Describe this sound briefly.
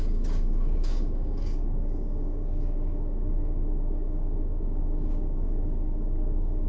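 Mercedes-Benz O 530 Citaro city bus engine idling steadily.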